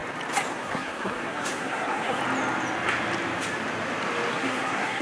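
Wet grated coconut squelching as it is squeezed by hand, coconut milk dripping and trickling into a clay pot, with a few sharp ticks.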